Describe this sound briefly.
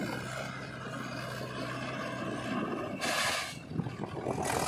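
Mahindra Yuvo 575 DI tractor's diesel engine running steadily while it pulls a loaded soil trolley.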